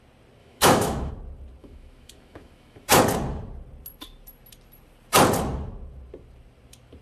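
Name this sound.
pistol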